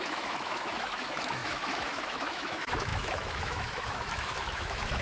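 Shallow stream water running and sloshing, an even rushing noise, with a low rumble coming in about three seconds in.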